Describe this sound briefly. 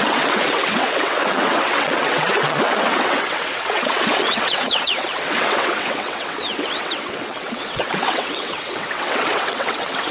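Lakeshore ambience.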